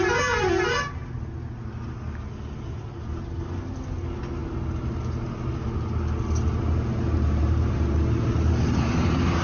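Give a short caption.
Truck engine running on the move.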